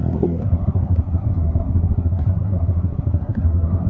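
Honda Grom's small single-cylinder engine running under way as the motorcycle rides in traffic, a steady, rough low rumble.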